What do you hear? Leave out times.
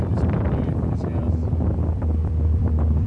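Car driving, heard from inside the cabin: a steady low engine drone.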